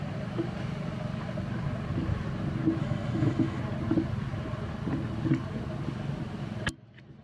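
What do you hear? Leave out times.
Steady low engine rumble of nearby motor traffic.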